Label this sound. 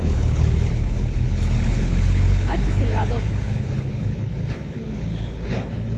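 engine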